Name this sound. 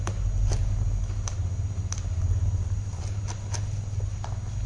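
beep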